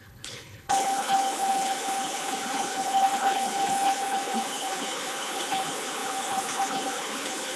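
Vacuum cleaner running with a steady whine over its rushing air. It starts suddenly about a second in and cuts off just before the end.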